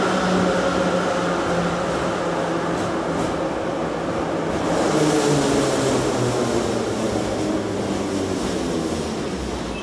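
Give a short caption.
A Metrovagonmash 81-717/714 metro train pulls into the platform and slows to a stop. Its traction motors whine, falling steadily in pitch as it brakes.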